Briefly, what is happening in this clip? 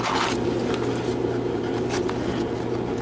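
Hands handling a fountain pen and its parts over crinkled kraft-paper packing.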